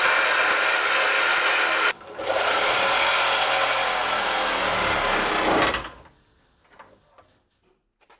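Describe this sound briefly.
Corded reciprocating saw cutting through a car's sheet-steel front panel, running steadily.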